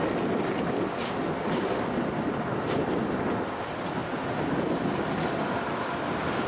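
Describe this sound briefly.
Amtrak Northeast Regional passenger train rolling by, a steady rumble of wheels on rail with irregular sharp clicks as the wheels pass over joints.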